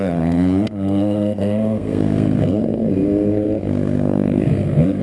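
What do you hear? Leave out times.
Honda Elite 80cc scooter's single-cylinder engine running under changing throttle as it is ridden over a dirt track.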